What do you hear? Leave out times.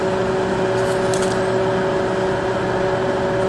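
A steady machine hum with a constant pitch runs under a few faint, light clicks.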